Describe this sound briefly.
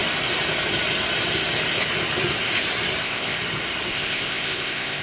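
Kitchen faucet running steadily into a stainless steel sink, the stream splashing over fish being rinsed by hand.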